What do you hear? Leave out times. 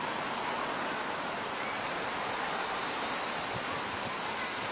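Steady high-pitched hiss of outdoor background noise, unbroken throughout, with no clear bird call.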